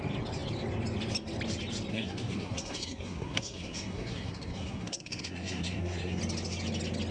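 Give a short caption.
A flock of parakeets chattering, with dense high chirps and squeaks.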